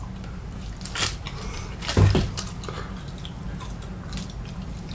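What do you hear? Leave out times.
Close-up eating sounds of Buffalo chicken wings being chewed and pulled apart by hand: wet smacks, small crunches and clicks.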